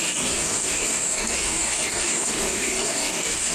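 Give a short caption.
Water running steadily, an even hiss that does not change.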